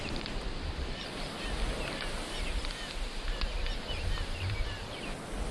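Outdoor summer ambience: a steady rushing wash with wind rumbling on the microphone, and small birds chirping many times over it. A few sharp clicks are scattered through it.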